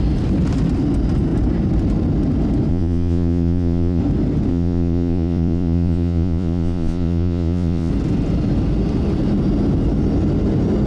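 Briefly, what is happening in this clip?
Steady low rumble and engine whine of a Boeing 737 airliner heard from inside the cabin as it rolls and taxis on the ground after landing.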